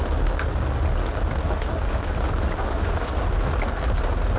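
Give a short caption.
Steady low rumble and rushing noise on an open fishing boat in the rain, with scattered light ticks of raindrops, over the running boat engine.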